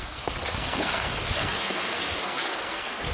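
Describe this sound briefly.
Sea kayak paddling through a narrow rocky channel: paddle strokes splash, and water laps against the hull and rock, with many small splashes throughout. Wind buffets the microphone in low gusts.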